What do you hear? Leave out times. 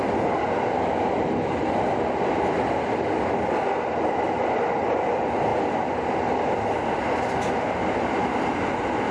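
209 series electric train running on the rails, heard from inside the front car: a steady rumble of wheels on track.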